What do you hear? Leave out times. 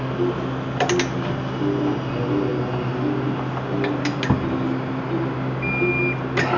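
Scattered short metallic clicks and clinks of a socket wrench and torque wrench on a brake caliper bracket's 17 mm bolts, over a steady low hum.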